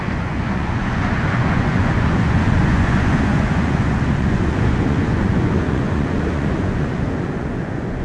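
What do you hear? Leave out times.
A loud, steady rushing rumble with no clear pitch.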